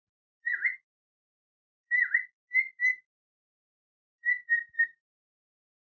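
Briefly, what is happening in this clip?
A flock of budgerigars chirping and chattering over a steady background hiss.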